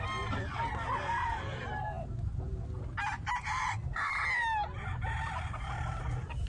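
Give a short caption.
Several gamecock roosters crowing again and again, the calls overlapping, with clucking between them.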